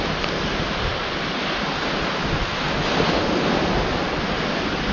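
Sea surf washing onto the beach, with wind rumbling on the microphone; a wave swells up a little louder about three seconds in.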